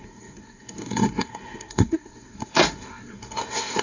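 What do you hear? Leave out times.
A Panini National Treasures football card box being opened and its pack handled: rustling, with several sharp clicks and knocks from the lid and box.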